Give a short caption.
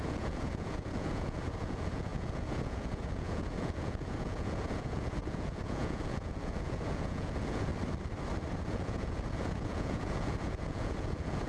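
Phoenix bass boat running at speed across open water: a loud, steady rush of wind buffeting the microphone, mixed with the outboard motor running.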